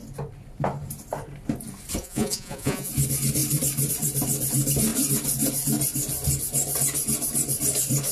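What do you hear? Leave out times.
Steel wire brush scrubbing a mild steel plate in a stainless steel sink, in runs of rasping strokes broken by short pauses. The brush is scouring off mill scale and rust loosened by a soak in sulfuric-acid drain cleaner.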